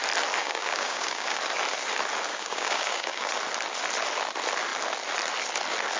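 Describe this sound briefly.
Horses walking single file along a narrow brushy trail: a steady crackling rustle of leaves and branches brushing past.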